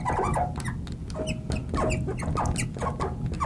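Marker pen writing on a glass lightboard: a quick irregular string of short squeaks and little taps as the letters are drawn.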